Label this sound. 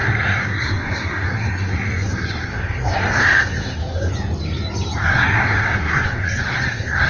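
crow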